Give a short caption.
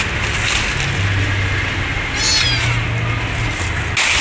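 Kitten meowing faintly now and then.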